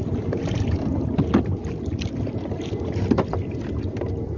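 Small fishing boat rocking on choppy lake water: a steady wash of wind on the microphone and water slapping the hull, with a short knock or splash about every two seconds as the net is worked over the side.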